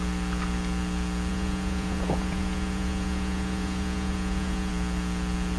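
Steady electrical mains hum with a ladder of evenly spaced overtones, and one faint tick a little past two seconds in.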